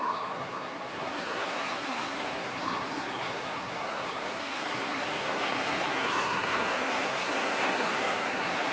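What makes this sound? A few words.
ocean waves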